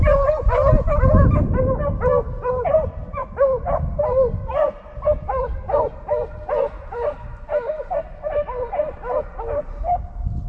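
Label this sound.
beagle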